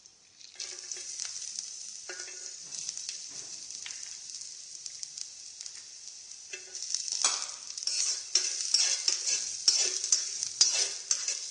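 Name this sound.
frying food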